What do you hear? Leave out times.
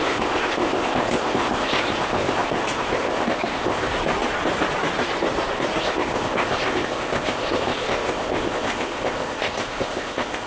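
Suburban electric train (elektrichka) running, heard from inside the carriage.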